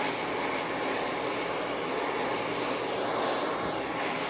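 Handheld hair dryer blowing steadily, with an even whoosh that holds the same pitch throughout.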